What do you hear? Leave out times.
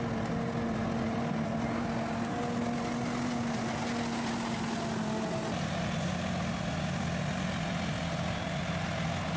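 Forage harvester and tractor diesel engines running steadily under load while chopping and hauling maize for silage, a continuous heavy hum. The tone changes abruptly several times.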